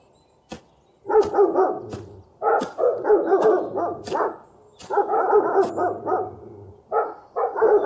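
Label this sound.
dog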